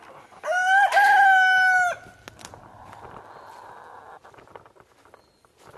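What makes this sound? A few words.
rooster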